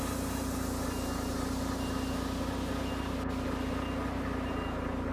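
Heavy diesel engine running steadily at idle, an even low drone with no change in speed.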